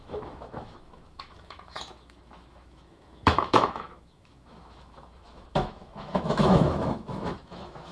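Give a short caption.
A cardboard shipping box being opened by hand: scattered scrapes and clicks of cardboard and tape.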